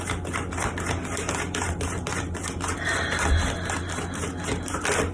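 A deck of reading cards being shuffled by hand: a quick run of soft card clicks, with one sharper snap about five seconds in.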